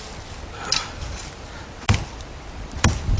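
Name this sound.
hatchet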